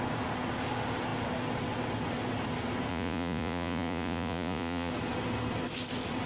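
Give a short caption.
Powder valve-bag packing machine running while filling bags, a steady machine hum with a constant low tone over even noise.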